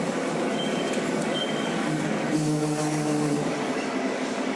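Metal lathe running with its four-jaw chuck spinning an eccentric workpiece, giving a steady mechanical drone. About two seconds in, a humming tone with a brighter hiss joins for about a second and a half.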